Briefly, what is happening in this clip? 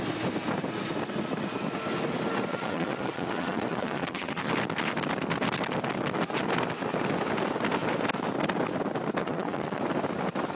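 Brasier Brooklands record-breaking car's engine running at speed, heard from on board under heavy wind rush across the microphone.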